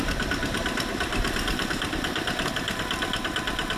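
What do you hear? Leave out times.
Single-cylinder diesel engines of two-wheel walking tractors chugging steadily under load as they haul trailers through deep mud, with a fast, even knock; the engine sound changes abruptly a couple of times.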